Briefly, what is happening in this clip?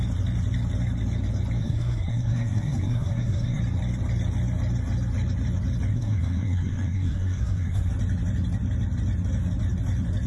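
1957 Chevrolet 210 sedan delivery's 350 small-block V8 idling steadily.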